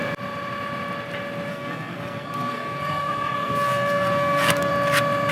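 Torchmate 4000 series CNC plasma table's gantry drive motors whining steadily as the machine homes to its zero position. It carries two steady tones, with a short dip about half a second in and a few light clicks in the last two seconds.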